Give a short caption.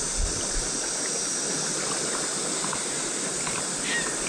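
Steady rush of river current flowing over the riverbed, with faint high insect chirring at times and a few small knocks.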